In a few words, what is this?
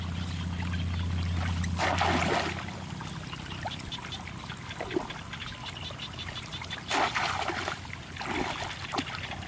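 water splashing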